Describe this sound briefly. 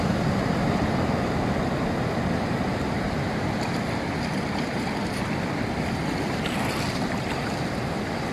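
Steady sound of surf washing in over a shallow sandy beach, with some wind on the microphone.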